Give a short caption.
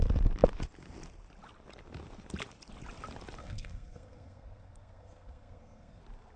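Water splashing and sloshing in a small stream.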